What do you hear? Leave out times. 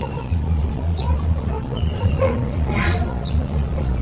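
Chickens clucking, with a few short calls.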